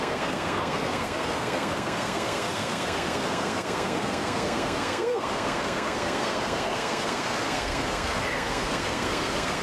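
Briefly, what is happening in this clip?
Steady rush of sea surf below the cliff, mixed with wind on the microphone.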